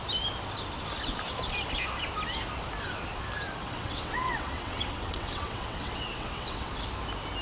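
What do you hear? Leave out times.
Several forest birds calling, with many short chirps and whistles, some rising or falling, over a steady background of low outdoor noise.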